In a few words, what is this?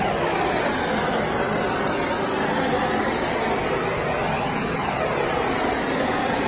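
propane torch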